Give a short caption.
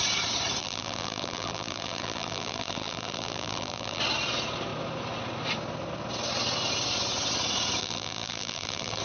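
Homemade engine-driven circular saw ripping a lamtoro (leucaena) log lengthwise into boards.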